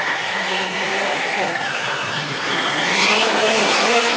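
Traxxas Sledge RC monster truck driving on concrete: the brushless electric motor's whine rising and falling with the throttle over the hiss of the tyres.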